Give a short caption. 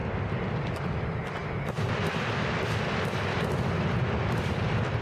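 Grucci aerial fireworks shells bursting in rapid succession: a dense barrage whose booms run together into a continuous rumble, with sharp reports throughout.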